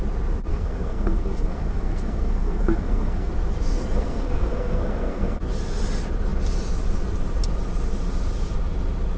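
Steady low hum inside a car's cabin, with a few faint taps and a stretch of soft airy hiss in the second half.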